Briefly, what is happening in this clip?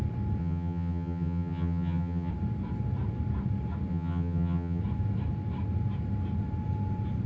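Steady cabin noise of a Boeing 787-8 in flight after takeoff, heard from a window seat over the wing: a loud low rumble of engines and airflow with a thin steady tone running through it.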